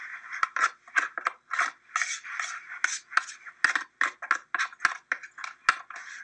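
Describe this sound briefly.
Damp potting soil, expanded from a soaked compressed disc, being scraped out of a flower pot: a steady gritty hiss broken by many quick scrapes and clicks.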